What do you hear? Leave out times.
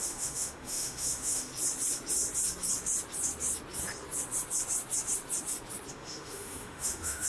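Handwriting.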